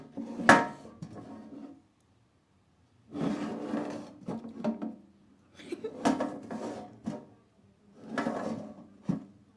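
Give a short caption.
A large square tin box being handled.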